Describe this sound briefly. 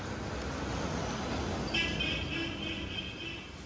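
Steady low rumble of road traffic.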